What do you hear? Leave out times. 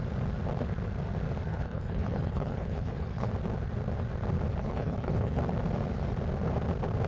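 Steady rumbling noise without pauses: wind on the microphone on a river cruise ship's deck, mixed with the low rumble of ship engines.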